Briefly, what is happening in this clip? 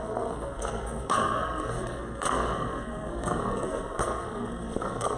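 Pickleball paddles striking a hollow plastic ball in a rally: a series of sharp pops at irregular intervals.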